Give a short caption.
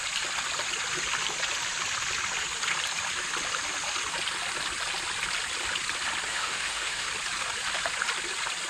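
A shallow brook babbling steadily as it spills over a low rock ledge and runs between stones. It is a continuous rush of water, mostly in the higher pitches.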